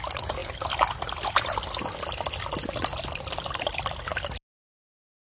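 Small spring trickling and dripping, with many small sharp clicks over the steady run of water. It cuts off abruptly about four and a half seconds in.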